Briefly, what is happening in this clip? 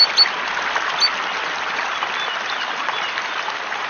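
Steady rush of running water.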